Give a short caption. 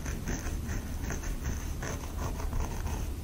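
A thin pointed tool scratching along the scalp and parting long hair, in runs of quick scratchy strokes with a few short pauses.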